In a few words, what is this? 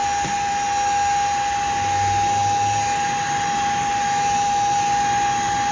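vacuum cleaner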